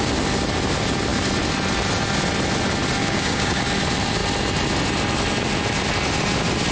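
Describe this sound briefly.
Superkart's 125cc two-stroke TM gearbox engine running at racing speed. Its pitch climbs steadily and steps down at each gear change, over a constant rush of wind noise.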